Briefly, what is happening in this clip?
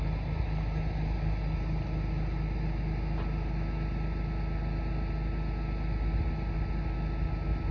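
Tractor engine running steadily: a low hum with a few steady tones that holds the same pitch throughout.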